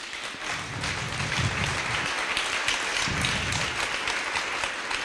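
Audience applauding in a large hall, a dense patter of many hands that builds over the first second or two and fades out near the end.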